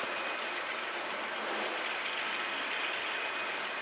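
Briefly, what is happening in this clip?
Freight train of flatcars loaded with steel pipe rolling past close by: a steady rolling noise of steel wheels on rail.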